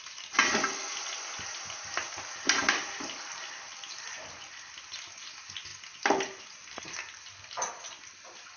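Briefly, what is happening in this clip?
Chicken pieces stirred in a steel pan.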